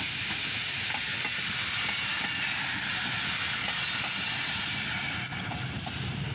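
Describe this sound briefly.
Passenger train coaches passing close by at speed: a steady rushing rattle of steel wheels on rails.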